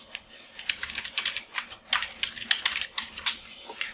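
Typing on a computer keyboard: a quick, irregular run of key clicks that starts sparsely and grows dense from about a second in, stopping shortly before the end.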